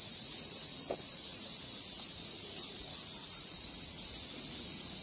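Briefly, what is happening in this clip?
Steady chorus of summer cicadas: a continuous high-pitched drone that does not change.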